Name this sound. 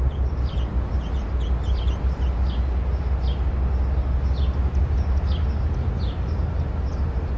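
diesel locomotive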